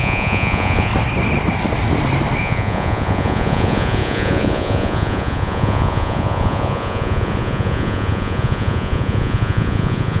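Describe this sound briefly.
Motorcycle engine running at low speed, with road and wind noise on a helmet-mounted microphone and the surrounding traffic.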